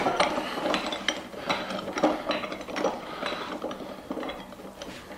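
Light clinks and knocks of kitchen utensils and dishes being handled, a quick irregular run of small taps and clatters over several seconds.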